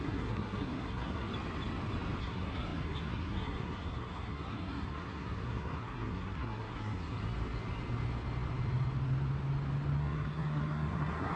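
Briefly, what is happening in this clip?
Road traffic: cars and motorbikes passing on a city street, with a steady low rumble.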